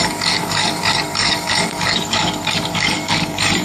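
Axial flux switched reluctance motor running on a unipolar controller: a steady hum under a rhythmic mechanical pulsing, about three and a half beats a second, with a single sharp click about two seconds in.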